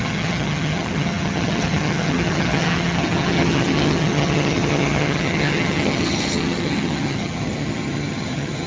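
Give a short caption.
Passenger coaches of a train rolling past close by, their wheels rumbling and clacking on the rails, with a faint higher wheel squeal over the top.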